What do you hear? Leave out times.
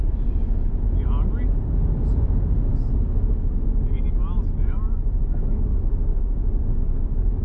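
Steady low rumble of road and engine noise inside a moving car's cabin.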